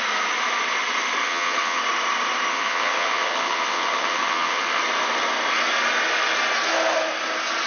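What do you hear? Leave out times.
Woodworking bandsaw converted for metal, with a bimetal blade, cutting through square steel tubing.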